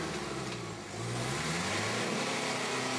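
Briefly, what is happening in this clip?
Toyota Hilux pickup's engine revving hard as the truck forces its way through deep mud.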